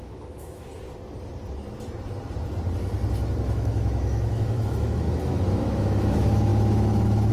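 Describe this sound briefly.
Inside an Iveco Urbanway 12 Hybrid city bus pulling away.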